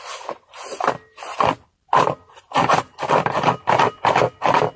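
Cardboard box holding an LED flashlight shaken hard, the flashlight and its loose contents knocking and rattling inside it. A few separate knocks come first, then a fast, even rattle of about three to four strikes a second.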